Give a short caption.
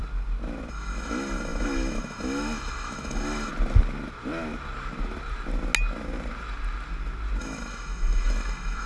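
Dirt bike engine heard from on the bike, revving up and falling back again and again as the rider works the throttle along the trail. A few sharp knocks cut in along the way.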